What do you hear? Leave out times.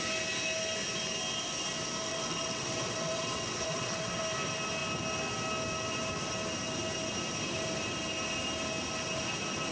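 Steady whine and rushing noise of a jet airliner standing on the apron. Several constant high tones sit over an even roar that holds level throughout.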